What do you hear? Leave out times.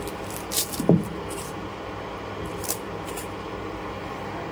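A kitchen knife slicing through a bunch of garlic chives onto a wooden chopping board.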